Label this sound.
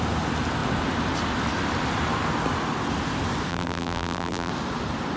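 traffic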